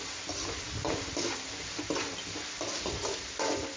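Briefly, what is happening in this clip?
Onion-tomato tempering sizzling in a large aluminium kadai.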